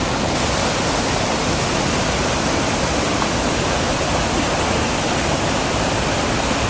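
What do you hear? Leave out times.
Torrent of a swollen mountain stream rushing over rocks and small cascades: a steady, loud, unbroken wash of white water.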